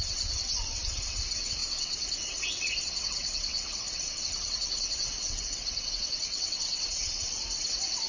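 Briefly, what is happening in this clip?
A steady chorus of insects, a high, finely pulsing drone, with scattered faint bird chirps.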